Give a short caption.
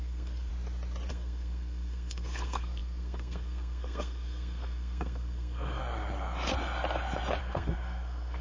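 Cardboard box being handled and opened by hand: scattered taps and scrapes.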